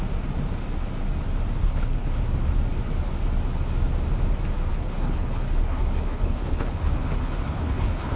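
Steady low rumble of a car driving slowly on a paved road, with wind buffeting the microphone, gusting harder near the end.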